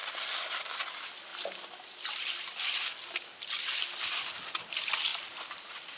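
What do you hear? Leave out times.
Bitumen-and-petrol tar solution trickling and dripping off fishing net back into a pail as the net is dipped and lifted, uneven and splashy throughout.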